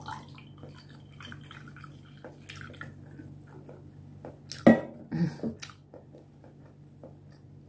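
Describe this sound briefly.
Close mouth sounds of someone eating sushi: chewing, swallowing and lip smacks, heard as scattered short clicks and smacks over a steady low hum.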